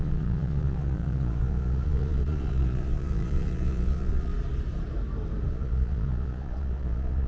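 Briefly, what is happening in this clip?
Street ambience with a steady low rumble.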